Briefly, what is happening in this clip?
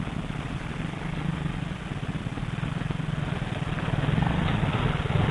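Trials motorcycle engines running at low speed, the hum rising and falling as the bikes pick their way up a rocky stream bed.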